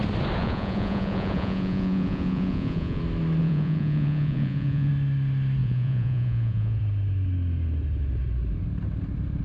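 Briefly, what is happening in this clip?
Kawasaki Z1000 inline-four with a full Arrow exhaust system.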